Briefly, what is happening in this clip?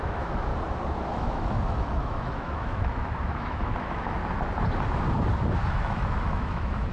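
Road traffic on a city street.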